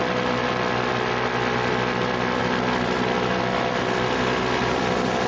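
Paramotor's small two-stroke engine and propeller running steadily at cruising power in flight, a constant even drone.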